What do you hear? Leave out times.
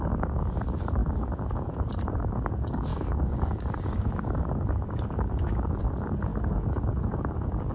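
Steady low rumble heard inside a car cabin, with faint, scattered small clicks and rustles over it.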